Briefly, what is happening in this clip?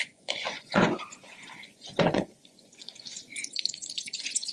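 Grated zucchini, salted to draw out its water, squeezed by hand over a wooden bowl: liquid drips and trickles out.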